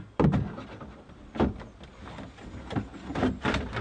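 Hard plastic interior trim knocking and scraping as the lower ashtray carrier under a Land Rover Discovery's centre console is worked loose and pulled out. There are several sharp knocks, the loudest near the start, with scraping in between.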